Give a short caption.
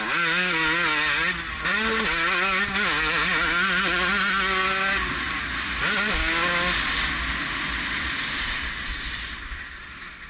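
1993 Honda CR125 two-stroke single-cylinder engine on a motocross track, revving hard and climbing in pitch through the gears, its pitch dropping at each shift.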